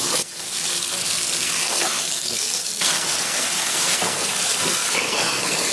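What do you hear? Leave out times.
Tap water running and splashing into a kitchen sink, the splash changing character a few times.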